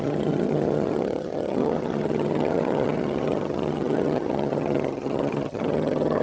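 Small motorcycle engine running through the arena, its pitch rising and falling a little as the rider works the throttle.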